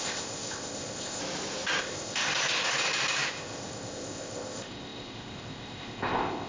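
A spatula knocking and rattling against a frying pan while stirring sautéing shrimp: one sharp knock about one and a half seconds in, then a quick run of taps lasting about a second, and a softer knock near the end.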